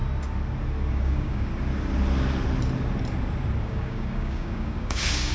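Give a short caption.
Steady low running of a large engine.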